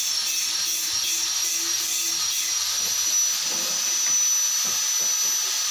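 Woodworking power machine running steadily without cutting: an even loud hiss with a constant high-pitched whine.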